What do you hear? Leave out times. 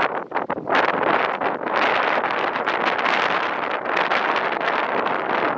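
Gusty wind buffeting the microphone, rising and falling in uneven gusts.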